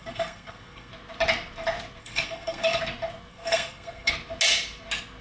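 Repeated small mechanical clicks, about two or three a second, from the hose-pulling device's rotating motor unit being fitted and adjusted on its mounting bracket. The clicks grow louder in the second half.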